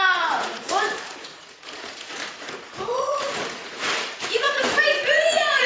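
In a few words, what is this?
children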